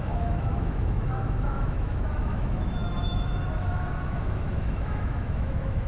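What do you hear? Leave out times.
Street traffic: motorbikes and cars running past on the road, a steady low rumble with faint voices scattered through it.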